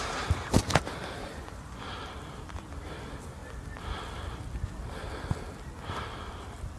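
Breaths repeating about once a second, with two sharp clicks a little under half a second in.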